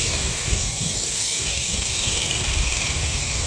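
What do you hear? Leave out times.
Waterfall's water rushing steadily: a continuous hiss with a low rumble underneath.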